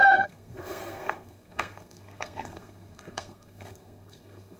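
Laughter that breaks off about half a second in, followed by quiet chewing of a snack with a few soft crunches and clicks.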